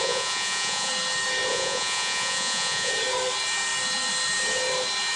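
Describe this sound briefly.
Bosch 1-horsepower trim router mounted as a CNC spindle, running steadily at speed: a high, even whine over a hiss of motor and fan noise.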